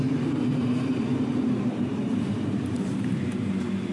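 Steady low rumble of room noise picked up by the microphone, with no voice.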